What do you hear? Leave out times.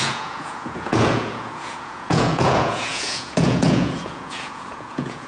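Plastic door trim panel of an Audi A4 B7 being hung on the top of the door and knocked into place, its retaining clips going home.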